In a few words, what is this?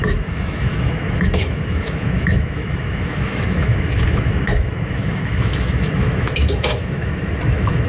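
fork on pot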